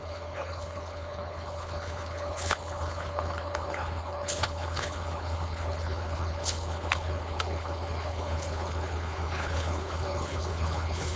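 Liebherr PR 746 crawler dozer running steadily at a distance, a low engine drone with a steady whine above it. Scattered sharp clicks and knocks sound through it.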